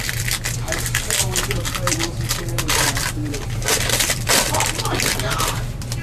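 Plastic bag and foil trading-card pack wrappers crinkling as hands scoop and push them around: a run of irregular crackles, loudest a few times near the middle, over a steady low hum.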